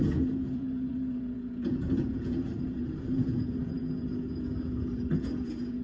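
Garbage truck's diesel engine and hydraulics running with a steady hum while its automated arm lifts, dumps and sets down a wheeled trash cart. A loud knock comes right at the start, and smaller clanks follow about two and five seconds in.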